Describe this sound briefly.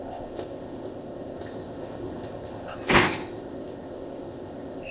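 Inside a 475-series electric train car standing at a station: a steady electrical hum with scattered clicks and knocks.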